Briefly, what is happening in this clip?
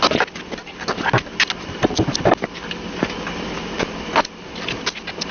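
Irregular metal clicks, clinks and small knocks of hand tools and parts as a steel ironworker machine is reassembled by hand, over a faint steady hum.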